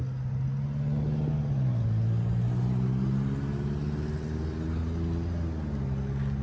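Gasoline pump dispensing fuel into a car's tank: a steady low hum whose pitch dips and recovers twice, over a light hiss.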